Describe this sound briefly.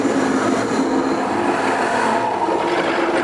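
A cordless drill drives screws through a faceplate into a wooden lathe blank in about four short bursts.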